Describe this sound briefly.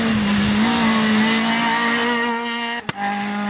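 Rally cars driven flat out: a Renault Clio rally car's four-cylinder engine held at high revs through the bends.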